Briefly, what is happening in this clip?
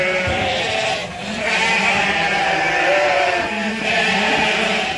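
A flock of ewes bleating loudly, many overlapping calls without a break. This is the excited noise sheep make when they are about to be fed grain corn.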